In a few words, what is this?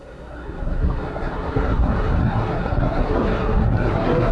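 vehicle wind noise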